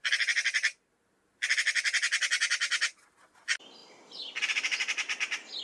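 Eurasian magpie chattering: three bursts of fast, harsh rattling notes, about a dozen a second, the middle burst the longest.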